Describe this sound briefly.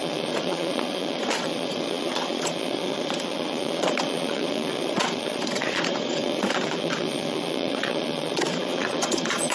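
Steady engine hum heard from inside a vehicle, with scattered short clanks and knocks of scrap metal being unloaded from a trailer.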